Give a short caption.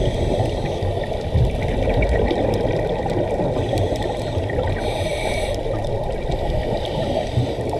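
Underwater ambience through a camera housing: a steady muffled wash of water.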